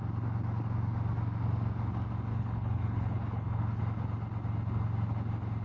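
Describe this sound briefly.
Harley-Davidson Street Glide Special's V-twin, fitted with Vance & Hines Eliminator 400 slip-on mufflers, running steadily at cruising speed with wind and road noise.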